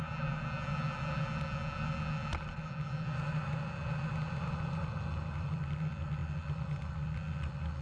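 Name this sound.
bicycle riding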